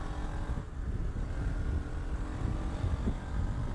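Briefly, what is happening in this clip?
Motorcycle riding along a winding road: a steady low wind-and-engine rumble.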